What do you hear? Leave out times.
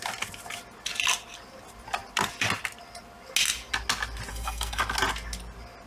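Irregular small clicks and taps of a screwdriver turning out the screws of a laptop's plastic bottom cover, with loose screws dropped into a plastic parts box.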